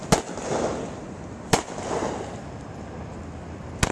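Fireworks going off: three sharp bangs, roughly a second and a half to two seconds apart, with a rough rushing hiss between them.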